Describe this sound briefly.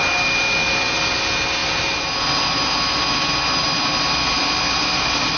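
Steady steam hiss in the cab of NM class steam locomotive NM25.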